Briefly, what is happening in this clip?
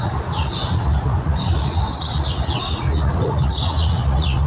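Songbirds chirping and singing, a steady stream of short, quick, high chirps, over a faint low rumble.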